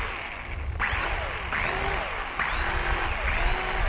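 The two small electric motors and propellers of a Tuffoam micro P-38 Lightning RC plane are run up in short bursts, about four times. Each burst is a high whirring whine that rises as the props spin up and falls as they slow.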